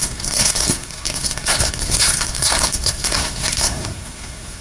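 Foil wrapper of a 2017 Select football card pack being torn and crinkled by hand: a run of short rips and rustles that stops about four seconds in.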